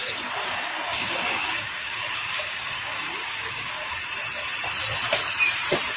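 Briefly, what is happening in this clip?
A steady, high-pitched hiss.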